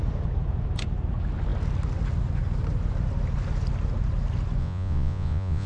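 Steady wind noise on the microphone over choppy open water, with one sharp click about a second in.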